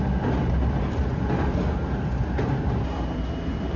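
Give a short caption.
Running noise of a Japanese local electric train heard from inside the carriage.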